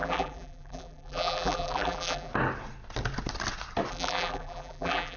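Tarot cards being handled: soft sliding and rustling, with a sharp tap on the table about two and a half seconds in.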